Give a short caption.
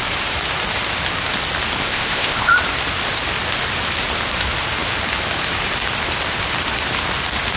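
Steady heavy rain hiss.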